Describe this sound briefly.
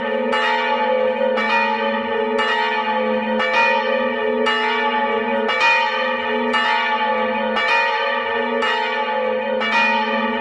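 Two swinging church bells, of about 450 kg and 380 kg, rung together and heard close up inside the belfry.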